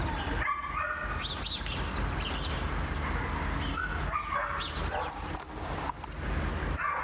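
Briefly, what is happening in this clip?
Rough collie puppies yipping faintly in play.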